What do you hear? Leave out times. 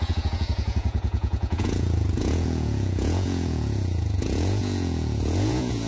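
Royal Enfield Himalayan's 411 cc single-cylinder engine heard at the exhaust.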